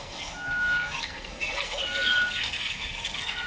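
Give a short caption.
Several wild birds calling at once.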